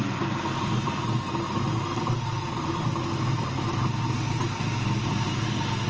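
JCB 3DX backhoe loader's diesel engine running steadily while the backhoe arm digs and lifts, with a thin steady whine above the engine note.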